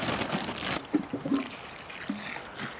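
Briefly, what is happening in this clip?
Seed-starting compost poured from a plastic bag into a wheelbarrow, a dense rustling patter.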